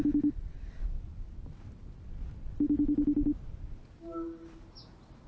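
iPhone FaceTime outgoing-call ringing tone: two bursts of a fast-pulsing tone, each under a second long and about three seconds apart, sounding while the call waits to connect.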